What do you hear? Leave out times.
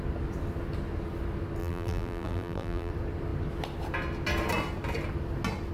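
Plastic rice paddle scraping cooked rice out of a bowl onto an enamel tray.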